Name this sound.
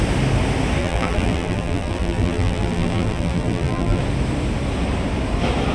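ambience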